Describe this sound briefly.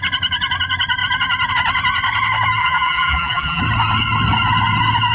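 Tyres squealing on asphalt in a high, wavering, continuous screech as an SUV and a tractor strain against each other in a tug-of-war.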